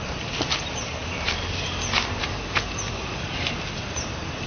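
A small animal calling: short, high chirps that rise and drop, repeating about once a second, mixed with sharp ticks, over a faint low steady rumble.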